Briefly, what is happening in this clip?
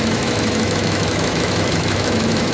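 Multi-head computerised embroidery machine running, its needles stitching a cross-stitch pattern. The sound is a steady, rapid mechanical rhythm with a constant hum underneath, unchanged throughout.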